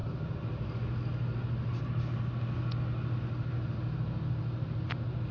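Steady low mechanical hum filling a large room, with a couple of faint clicks about two and a half seconds in and again near the end.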